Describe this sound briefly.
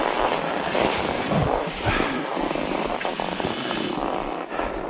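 Cross-country skis gliding and scraping over groomed, tracked snow.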